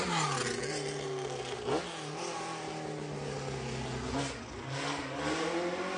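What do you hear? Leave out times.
Racing car engines at full throttle climbing a hill, the revs rising and dropping with gear changes.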